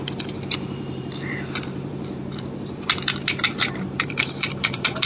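A quick run of small, sharp clicks and scratchy taps, several a second, beginning about three seconds in, from a gloved hand handling a small plastic toy car in sand. A faint steady hum lies underneath.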